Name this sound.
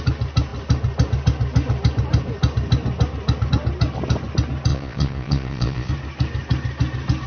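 motorcycle engine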